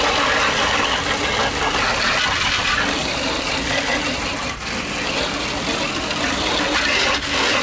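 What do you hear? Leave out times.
Garden hose spray wand jetting water onto a plastic folding table, hosing it down in a steady hiss.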